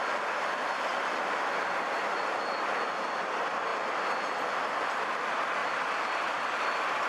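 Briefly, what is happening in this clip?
Freight train of covered hopper wagons rolling past, a steady loud noise of wheels on rail.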